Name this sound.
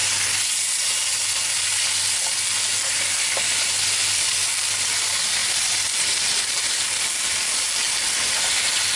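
frying food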